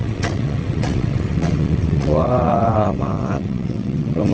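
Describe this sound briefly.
Motor scooter running at low speed, a steady low rumble of engine and road noise.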